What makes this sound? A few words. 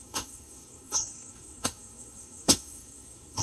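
hoe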